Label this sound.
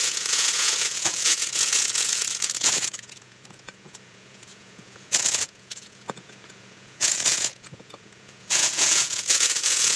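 plastic bag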